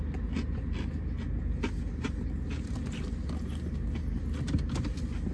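Mouth-close chewing of a crispy breaded fried-chicken burger: a scatter of small crunching clicks, over a steady low hum inside the car cabin.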